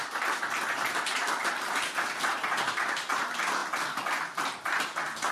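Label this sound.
applause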